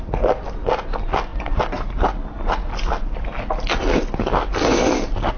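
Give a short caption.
Close-miked eating sounds: strands of sauce-coated enoki mushrooms slurped up several times in long noisy pulls, between wet, crunchy chewing and bites. A fork scrapes and taps on the metal tray.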